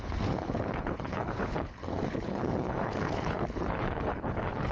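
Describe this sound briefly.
Wind buffeting the microphone, with a crawler tractor running underneath as it pulls an earth scraper.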